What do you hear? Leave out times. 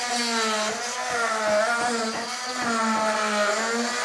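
Corded handheld power tool cutting drywall along the top of a countertop, running continuously with a steady whine whose pitch wavers up and down as the blade is pushed into and eased off the board.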